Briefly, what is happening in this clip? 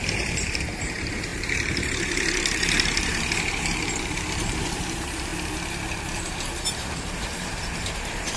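Heavily loaded diesel lorries driving past close by on an unpaved road: a steady engine rumble with tyre and road noise.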